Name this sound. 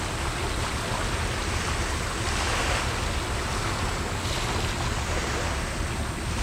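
waves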